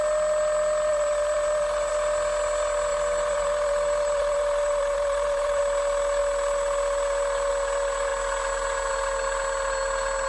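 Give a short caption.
Model-airplane glow engine running at high speed on the bench: a loud, steady, high-pitched drone whose pitch sinks slowly and evenly as the engine gradually slows.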